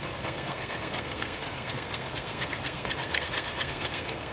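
A ball of chocolate being rubbed on a flat metal grater: quick rasping scrapes, about four or five a second, getting stronger about a second in and stopping near the end.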